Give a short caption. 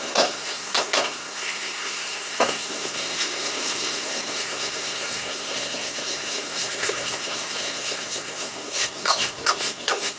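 Noodles and vegetables sizzling in a hot wok, with a steel ladle scraping the food around and knocking against the wok in several quick clusters of strikes.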